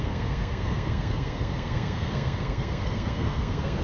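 Steady rushing noise, heaviest in the low end, with no distinct events and no change in level.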